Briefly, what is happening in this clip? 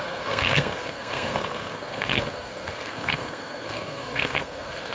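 Vacuum cleaner running through a crevice-tool nozzle, a steady motor hum.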